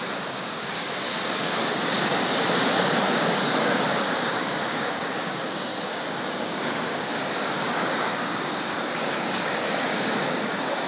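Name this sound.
ocean waves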